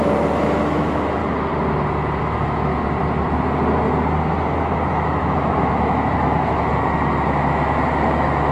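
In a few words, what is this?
tractor engine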